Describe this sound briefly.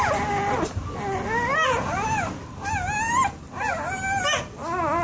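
Newborn Irish setter puppies whimpering and squealing with wavering, high-pitched cries.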